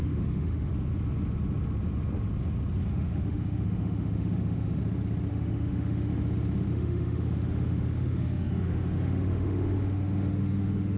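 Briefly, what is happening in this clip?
Cruiser motorcycle engine running at steady highway cruising speed, a low, even drone with road and wind noise.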